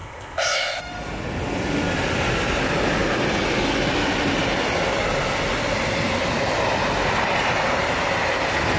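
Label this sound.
freight train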